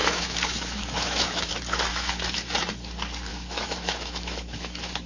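Aluminium foil crinkling and crackling as it is crumpled and folded by hand, busiest in the first half and thinning out toward the end.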